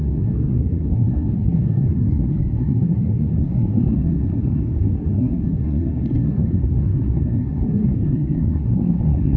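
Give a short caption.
Boeing 767-300ER jet engines at takeoff thrust, heard inside the cabin from a seat over the wing: a loud, steady roar through the takeoff roll and climb-out.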